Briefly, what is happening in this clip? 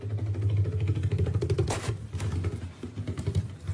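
A hedgehog's feet pattering fast on a wooden floor as it chases a laser-pointer dot, a dense run of small ticks.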